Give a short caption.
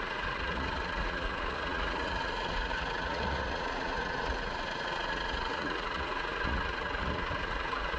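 US Coast Guard MH-65 Dolphin helicopter hovering close overhead: a steady turbine whine and rotor noise.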